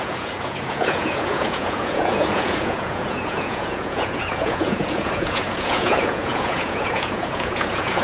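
Choppy, wind-driven water lapping and splashing irregularly around a wooden rowing skiff in the shallows, with one short sharp knock near the end.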